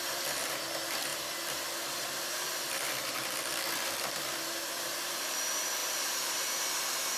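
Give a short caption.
Electric hand mixer running steadily, its beaters whipping mashed potatoes in a stainless steel saucepan.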